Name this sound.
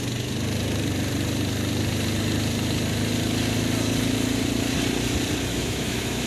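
vehicle engine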